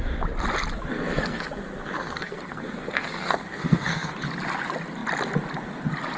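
River water sloshing and splashing in small, irregular splashes around a person wading in mid-river.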